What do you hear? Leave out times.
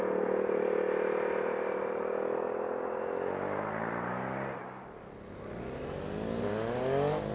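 KTM Duke 390's single-cylinder engine through an aftermarket Pipewerx full-system carbon exhaust.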